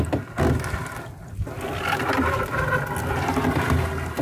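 Wet nylon triple net being hauled hand over hand into a boat, water dripping and pattering off the mesh.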